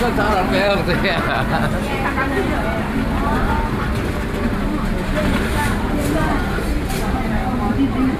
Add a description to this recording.
Walking in traditional markets